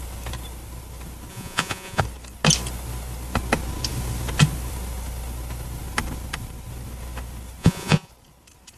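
Scattered small clicks and taps of a precision screwdriver and gloved fingers on the metal parts of an opened MacBook Pro, as the tiny Wi-Fi antenna screws are worked loose. There are two louder knocks, one a little under three seconds in and one near the end, after which the sound cuts off suddenly.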